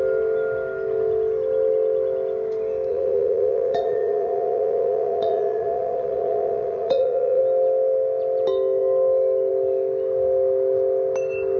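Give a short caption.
Large handmade tubular bells ringing, their long overlapping tones pulsing against one another.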